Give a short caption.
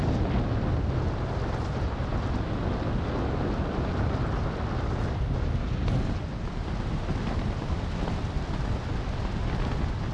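Wind buffeting a helmet-mounted camera microphone during descent under an open parachute.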